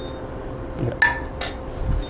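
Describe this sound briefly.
Metal spoon clinking and scraping against a cooking pan and a steel serving plate while curry is served out: a few sharp clinks.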